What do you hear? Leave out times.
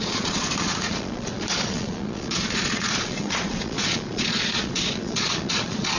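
Small scissors snipping through a folded sheet of paper in a string of short, irregular cuts, faint.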